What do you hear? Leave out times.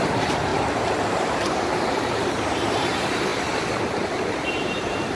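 Road traffic: cars and a van passing on a city street, a steady rush of engine and tyre noise.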